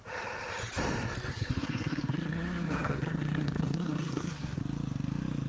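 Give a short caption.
Single-cylinder four-stroke dirt bike engine (KTM 350 EXC-F) running at a low idle.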